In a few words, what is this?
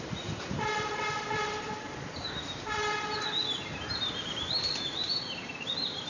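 vehicle horn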